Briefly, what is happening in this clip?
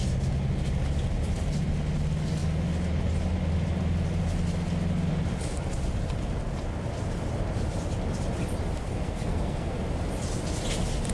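Cabin noise inside a GAZelle Next minibus on the move: a steady low engine drone and road rumble.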